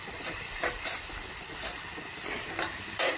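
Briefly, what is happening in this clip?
Camp cookware and utensils being handled: scattered light clinks and taps.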